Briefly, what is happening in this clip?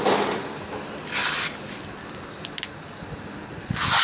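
Crickets trilling steadily and faintly in the background. Over them come several short rushing noises.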